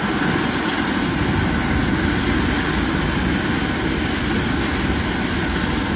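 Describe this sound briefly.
Airbus EC120B Colibri helicopter running on the ground, its Turbomeca Arrius 2F turboshaft and turning rotor making a steady noise.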